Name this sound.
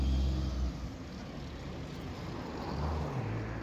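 bus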